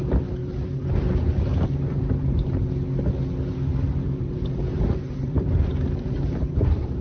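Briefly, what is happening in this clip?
Motorboat running at speed through choppy sea: a steady engine drone under the rush of water and spray along the hull, with wind buffeting the microphone.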